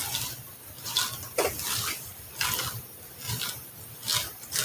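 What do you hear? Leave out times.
Water sloshing in a plastic gold pan as it is dipped and swirled in a tub of water to pan paydirt.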